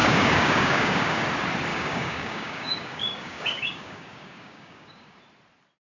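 A swell of rushing noise, loudest at first and fading steadily away over about six seconds, with a few short bird chirps about halfway through.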